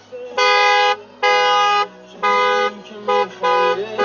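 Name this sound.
car horn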